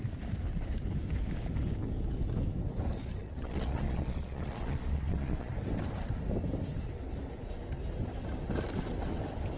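Wind buffeting a GoPro Hero5 Black's microphone and knobby tyres rolling over a dirt trail as a Giant Reign 1 full-suspension mountain bike descends at speed. The steady rush is broken by a few sharp knocks from the bike over bumps.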